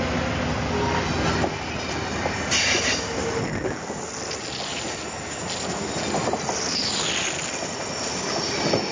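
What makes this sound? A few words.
passenger train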